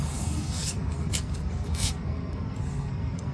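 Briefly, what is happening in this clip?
Low steady background rumble with a few soft brushing sounds and a light tick, a hand moving over the wallpaper seam.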